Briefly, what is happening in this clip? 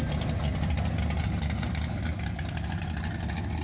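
Deep exhaust rumble of classic cars and hot rods crawling past at idle, among them a V8 hot rod with an open engine and side-exit pipes.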